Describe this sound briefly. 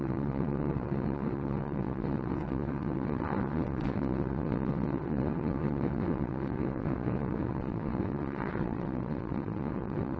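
Nissan Micra K12 driving at steady speed, heard from inside the cabin: a continuous drone of engine and tyre noise, with an occasional light knock.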